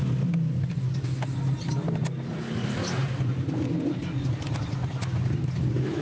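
A steady, loud low motor drone, with scattered light clicks from a screwdriver working the screws of a scooter's plastic air filter cover.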